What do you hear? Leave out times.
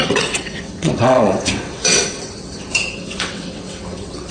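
Metal spoon clinking and scraping against ceramic plates as stir-fried minced beef and pork is spooned onto rice, in irregular short clinks and taps.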